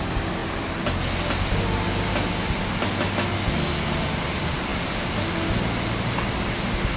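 Dynjandi waterfall's steady rush of water pouring down its rock tiers, loud and even, growing brighter and hissier about a second in.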